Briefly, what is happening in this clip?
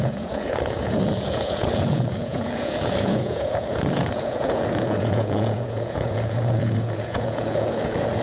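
Battery-powered Plarail toy train running along plastic track, heard from a camera riding on the train: a steady motor hum with the wheels rattling on the track and irregular clicks and knocks.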